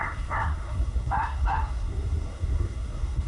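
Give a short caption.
Dogs barking.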